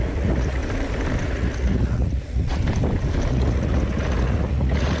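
A mountain bike descends fast, with wind rushing over the bike-mounted camera's microphone, the tyres rolling on a wooden bridge and then on dirt, and the bike rattling over the bumps.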